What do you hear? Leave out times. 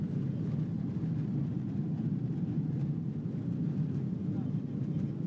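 Cabin noise aboard a Boeing 777-300ER during its takeoff roll: the GE90 engines at takeoff thrust and the aircraft rolling down the runway, a loud, steady, deep noise that does not change.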